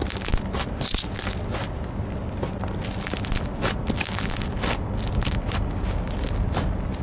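Fingers squeezing, poking and pulling apart a soft white foamy slime, making irregular crackling and crunching clicks with small tearing sounds.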